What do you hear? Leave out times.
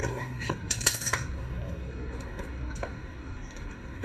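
Scattered sharp metallic clicks and clinks of a screwdriver working on a miniature circuit breaker and its small metal parts.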